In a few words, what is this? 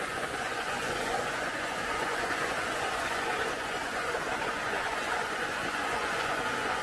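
running water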